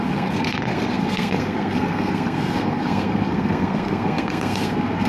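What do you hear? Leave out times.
Sheets of drawing paper being handled and turned over, a few brief rustles and crinkles over a steady background hiss.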